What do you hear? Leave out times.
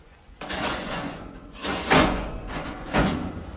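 Wire cooking grates of an El Fuego Portland vertical gas smoker being slid out of their rails: a few light metal clicks.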